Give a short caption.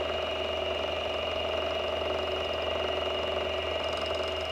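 Mini milling machine spindle running with a steady whine while its tooth cutter is fed across a timing-pulley blank, cutting one tooth groove.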